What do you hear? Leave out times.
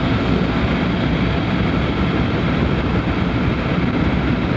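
Daelim Daystar 125cc V-twin motorcycle engine running steadily at cruising speed, mixed with wind and road noise on a handlebar-mounted microphone.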